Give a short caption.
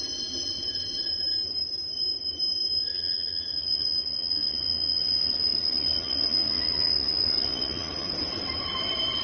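Train wheels squealing as the train runs round a tight curve on the viaduct: several steady high-pitched tones held over the rumble of the wheels on the rails, the squeal of wheel flanges grinding against the rail on the bend.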